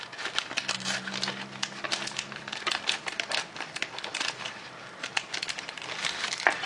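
Stiff clear plastic blister packaging and a foil booster pack crinkling and crackling in irregular, dense bursts as hands twist and pull the pack out of the blister.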